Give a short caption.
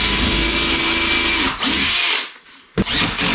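Cordless drill-driver driving screws into a softwood cabinet frame.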